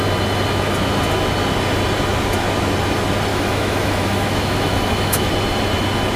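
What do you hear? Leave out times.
Steady flight-deck noise of a Boeing 747-400 freighter with its engines running.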